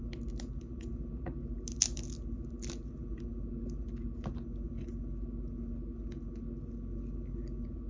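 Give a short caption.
Close-miked eating of seafood such as crab: scattered sharp cracks and crunches with chewing, a handful much louder than the rest, over a steady low hum.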